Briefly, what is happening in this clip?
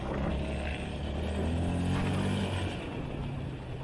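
ATV engine running under throttle while riding over sand.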